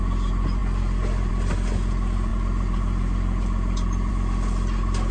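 A box truck's engine idling steadily while it warms up, heard from inside the cab. A few light clicks sound over it, about one and a half seconds in and again near the end.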